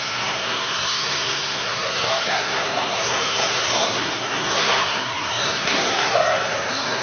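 Indistinct chatter of many overlapping voices in a large, reverberant hall, with no single clear speaker.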